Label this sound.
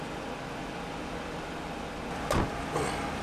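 car door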